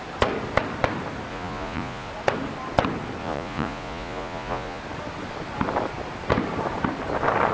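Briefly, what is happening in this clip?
Aerial fireworks shells bursting overhead.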